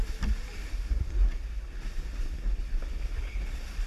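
Black plastic sled being towed over packed snow: a steady scraping hiss under a low rumble, with a couple of sharp knocks in the first second or so.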